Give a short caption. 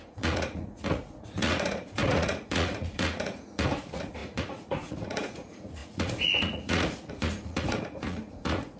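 Pizza dough being kneaded by hand on a glass-topped table: irregular dull thumps and rubbing as the dough is pushed and folded, worked hard to develop the gluten.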